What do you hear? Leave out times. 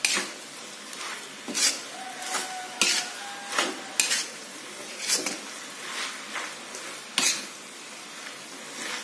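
Metal spatula stirring and tossing fried noodles and greens in a wok.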